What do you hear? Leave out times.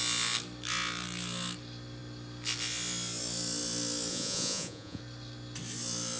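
Motor-driven edge trimmer on a cobbler's finishing machine, running with a steady hum.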